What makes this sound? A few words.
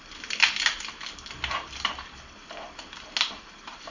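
plastic bag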